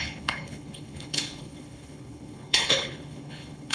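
A utensil clinking and scraping against a glass mixing bowl as it is stirred by hand, with scattered sharp knocks. A louder clatter comes about three seconds in and again at the very end, as the bowl is set down on the stove.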